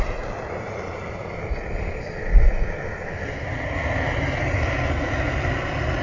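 A motor vehicle running, with a steady low rumble and a heavy bump about two and a half seconds in. A tone rises slowly through the second half.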